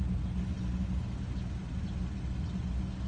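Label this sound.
engine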